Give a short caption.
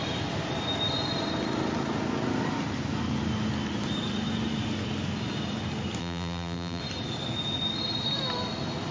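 Steady outdoor background noise with a low rumble, broken by short high-pitched chirps a few times.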